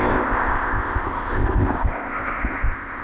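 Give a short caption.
Wind rushing and buffeting on the microphone of a bicycle-mounted camera as the bike rolls along tarmac.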